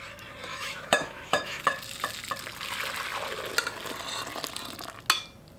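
Hot, just-boiled salep milk pouring from a stainless steel pot into a glass bowl: a steady splashing pour, with several light metal clinks about a second in and two sharper knocks near the end.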